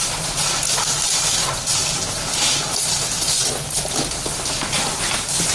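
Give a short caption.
Thin Bible pages being turned by hand: a scattered series of faint, light paper rustles and flicks, over a low steady room hum.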